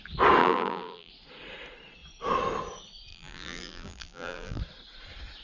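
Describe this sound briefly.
A rock climber breathing hard in irregular loud exhalations while pulling through hard moves, with scuffs and knocks of hands and shoes on the rock.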